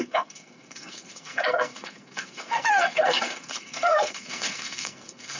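A small animal's short cries, about five of them roughly a second apart, several falling in pitch.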